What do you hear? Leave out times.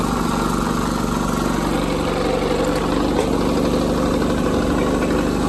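Engine running steadily to power a hydraulic log splitter.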